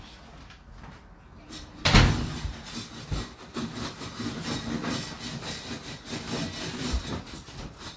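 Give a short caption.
Whirlpool dishwasher in its 65 °C main wash, running with water spraying inside the tub.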